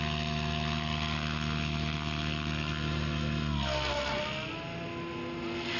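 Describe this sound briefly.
Goblin 700 radio-controlled helicopter flying, its rotor and motor making a steady pitched whine.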